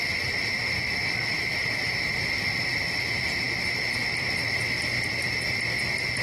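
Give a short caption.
A chorus of night insects trilling steadily at two pitches.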